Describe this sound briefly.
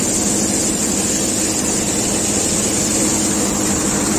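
Tractor-driven mustard thresher running steadily: the constant drone of the tractor engine together with the spinning threshing drum and blower.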